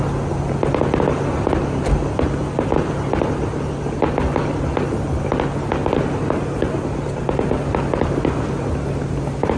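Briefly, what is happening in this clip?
New Year's fireworks going off.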